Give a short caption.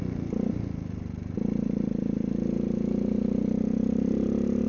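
Bored-up Suzuki Satria FU's 150 cc single-cylinder four-stroke engine under way, heard from the rider's seat. Its revs rise and fall.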